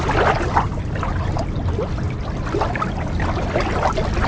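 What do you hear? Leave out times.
Small waves of a glacier lagoon lapping at the water's edge, in irregular slaps and gurgles, over a steady low rumble.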